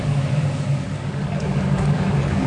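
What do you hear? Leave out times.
Steady low hum of machinery at a deep-fry stall.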